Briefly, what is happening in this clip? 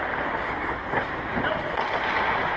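Ice hockey skate blades scraping and carving on the ice, with sharp clacks of sticks and pucks scattered through it.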